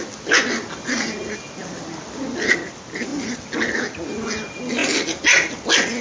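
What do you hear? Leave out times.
Puppies play-fighting, giving a string of short, sharp barks and yelps.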